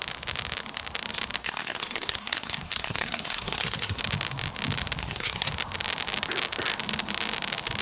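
Super Etna firework fountain burning: a steady hiss of spraying sparks packed with rapid, irregular crackling pops, over an uneven low rumble.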